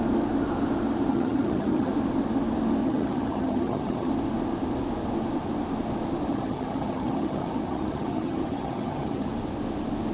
brandenburg/havel, kirchmöser, nordring: garden - the city, the country & me: garden by night
crickets, overhead crane of a track construction company and freight trains in the distance
the city, the country & me: august 23, 2016
Brandenburg an der Havel, Germany